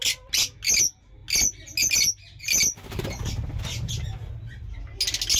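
Young lovebird squawking: a series of short, shrill calls about every half second, then after a pause a brief rapid flutter near the end.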